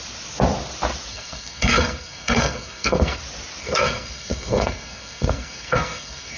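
Metal slotted spatula knocking and scraping against a frying pan while turning donuts in hot oil: about ten irregular sharp clacks, starting about half a second in, over a faint steady hiss of frying oil.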